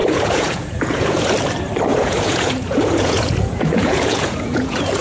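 Footsteps wading through shallow muddy floodwater, splashing and sloshing with each stride about once a second.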